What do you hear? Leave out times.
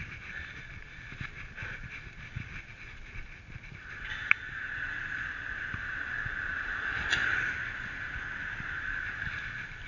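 A mountain bike ridden over a dirt and leaf-covered forest trail, heard from a handlebar camera: steady rumble of the tyres and frame with wind on the microphone, a continuous high-pitched whine, and a few sharp clicks as the bike jolts over bumps.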